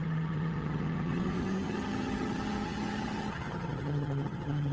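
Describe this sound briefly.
Turbocharged BMW M20 inline-six on individual throttle bodies in an E30, accelerating hard through several gears: the engine note climbs and drops back at each gearshift.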